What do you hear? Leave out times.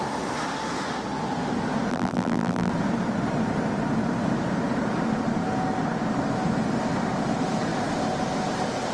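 EWS Class 66 diesel locomotive working hard with a freight train of loaded hopper wagons, which rumble steadily along the rails.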